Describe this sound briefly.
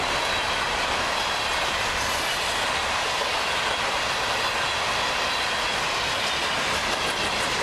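Long freight train of open-top hopper cars rolling past at speed: steady rumble of steel wheels on the rails, with faint high steady tones over it.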